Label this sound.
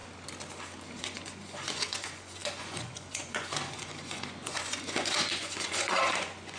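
toy packaging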